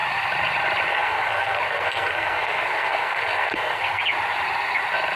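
Steady outdoor background noise, with one sharp click a little past the middle.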